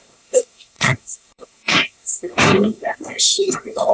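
A few short knocks and bumps of people moving in the room, the loudest about two and a half seconds in, with low voices talking near the end.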